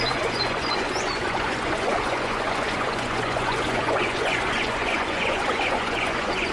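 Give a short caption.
Birds chirping, with several bursts of rapid trilling and a few short rising chirps, over a steady rushing hiss like a running stream.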